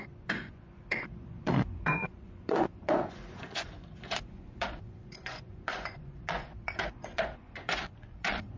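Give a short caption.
Clear acrylic bins, glass jars and a bamboo stand being set down one after another on a marble tabletop.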